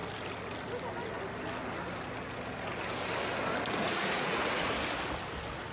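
Small waves lapping and washing in shallow sea water right at the camera held at the surface, with one louder rush of water about four seconds in that swells and eases over about a second.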